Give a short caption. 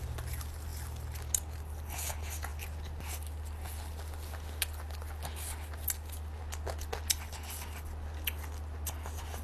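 Close-miked chewing and crunching, many small crackles and bites, as fermented pork roll (nem chua) is eaten with a fresh green chili and herbs, over a steady low hum.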